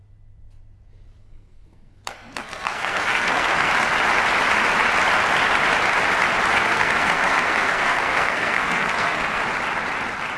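Audience applauding. The clapping breaks out about two seconds in after a quiet pause, holds steady, and eases off slightly near the end.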